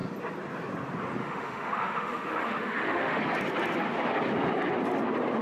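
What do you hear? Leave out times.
A formation of display aircraft trailing smoke flies past.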